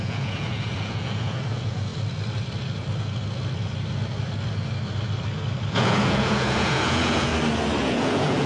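Two supercharged, nitromethane-burning V8 engines of Top Fuel dragsters running at the starting line with a steady heavy rumble. About two-thirds of the way in they launch at full throttle, a sudden, far louder blast that lasts as the cars run down the track.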